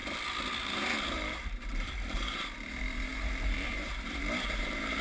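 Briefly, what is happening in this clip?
Two-stroke Husqvarna enduro motorcycle being ridden over rough ground, its engine revving up and down again and again.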